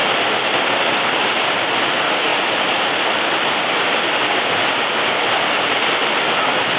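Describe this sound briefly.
Mountain waterfall pouring into a canyon pool: a steady, unbroken rush of falling water.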